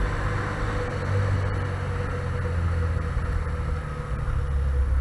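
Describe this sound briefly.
Small motorcycle's engine running while riding over a rough dirt track, with a heavy low rumble.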